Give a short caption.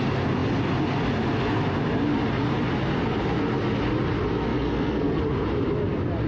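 A field of DIRTcar UMP Modified race cars' V8 engines running around a dirt oval, a continuous loud engine sound that swells several times as cars come by.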